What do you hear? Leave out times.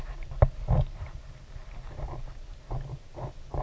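Muffled, irregular clicks and knocks over a steady low rumble, recorded with the camera under water.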